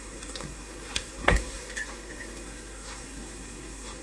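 Scattered faint metallic clicks and ticks as a small tool pries at the sheet-metal shielding can of an FM/AM tuner module. The loudest click comes about one and a half seconds in.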